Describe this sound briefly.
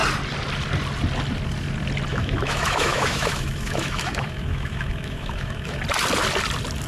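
Water lapping and sloshing against a kayak hull.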